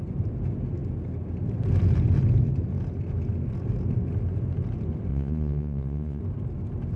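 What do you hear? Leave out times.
Road noise inside a moving car.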